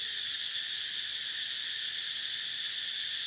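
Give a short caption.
Steady, unbroken insect chorus, a high buzzing drone in several pitches.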